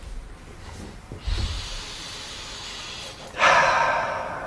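A man breathing audibly: a long faint breath in, then a louder breath out about three and a half seconds in that fades away, like a sigh.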